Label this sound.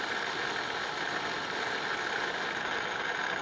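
lathe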